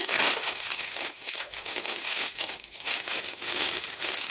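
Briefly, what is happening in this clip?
Clear plastic bag crinkling and rustling continuously as hands handle a bagged jewelry set.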